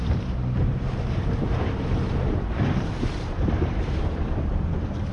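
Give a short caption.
Wind buffeting the microphone over water rushing and splashing past a boat under way, with a low steady hum of a motor underneath.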